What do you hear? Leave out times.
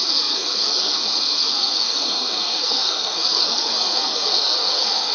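Steady, even hissing background noise.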